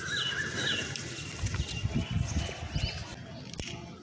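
Birds calling in short wavering calls over a steady hiss, with a few dull low thumps in the middle and a single sharp click near the end.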